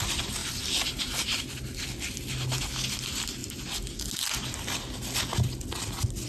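Packing material being torn and crinkled open by hand: continuous rustling and crackling, with one louder rip about four seconds in.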